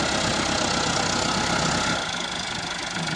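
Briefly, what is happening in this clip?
Massey Ferguson 385 tractor's four-cylinder diesel engine running steadily under load as its front blade pushes soil.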